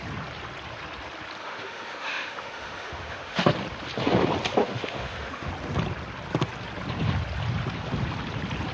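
Wind buffeting the phone's microphone outdoors, then a burst of thumps and scuffs about three seconds in as a man slips and falls on icy ground, with a few more knocks after.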